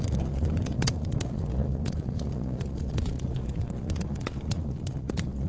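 A steady low rumble with scattered crackling clicks, one sharper click about four and a half seconds in.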